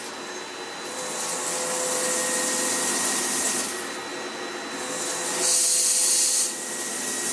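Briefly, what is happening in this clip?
KLINGELNBERG C29 bevel gear machine dry-cutting a spiral bevel gear.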